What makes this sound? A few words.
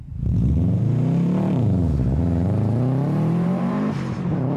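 car exhaust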